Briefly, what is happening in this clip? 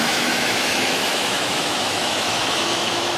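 A car passing close by on the street.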